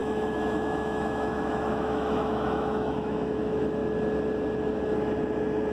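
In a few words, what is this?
grain vac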